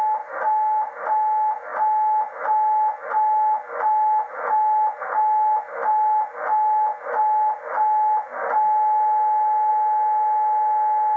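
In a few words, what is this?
radio transmitter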